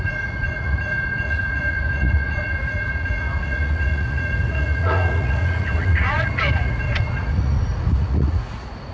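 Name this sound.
train horn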